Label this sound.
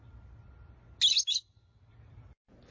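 parrot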